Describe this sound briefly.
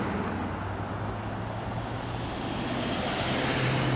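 Steady rush of highway traffic.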